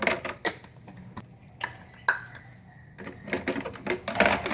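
A run of light clicks and knocks from small objects being handled, over a low steady hum, with a denser clatter about four seconds in.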